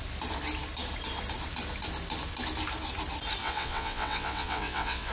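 Puff-pastry khari squares deep-frying in oil in a steel kadai on a low flame: steady sizzling with dense crackling that picks up about half a second in, as a perforated slotted spoon stirs through the oil.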